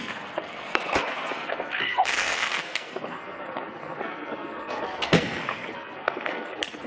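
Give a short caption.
Neighbourhood fireworks and firecrackers going off, with scattered sharp bangs through the whole stretch.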